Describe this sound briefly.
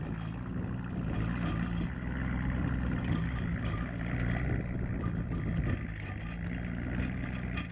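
Studebaker six-cylinder engine of an M29 Weasel tracked carrier running as it drives, with light clicking and rattling from the steel tracks.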